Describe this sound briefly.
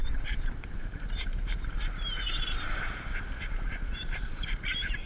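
Gulls calling in a flock, many short harsh squawks from several birds at once.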